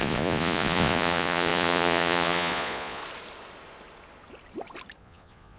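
A body splashes into a shallow pond, and the water churns and foams in a rushing wash that fades away over about three seconds. A few faint ticks follow near the end.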